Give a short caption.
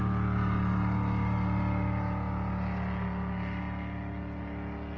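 Racing hydroplane's engine running flat out on the river below, a steady multi-toned engine drone. It cuts in suddenly.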